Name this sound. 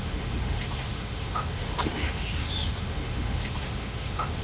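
birds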